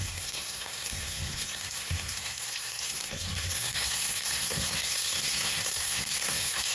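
Sliced boiled potatoes and onions sizzling as they fry in hot clarified butter in a frying pan, with a spatula stirring and scraping among them. The sizzle grows louder about halfway through.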